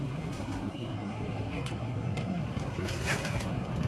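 A steady low rumble with a few short crackles over it; the loudest crackle, about three seconds in, fits plastic shrink-wrap on a pack of water bottles being grabbed.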